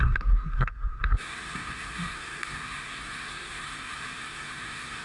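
A man's short yell, then about a second and a half of wind buffeting and knocks on a kayaker's action-camera microphone. After an abrupt cut, a steady even rush of white water from the falls.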